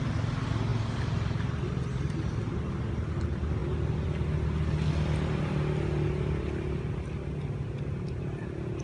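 A motor vehicle engine running steadily with a low hum, a little stronger around the middle and easing slightly after about six and a half seconds.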